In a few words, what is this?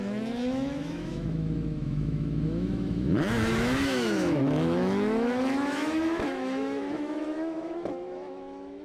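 motorcycle engine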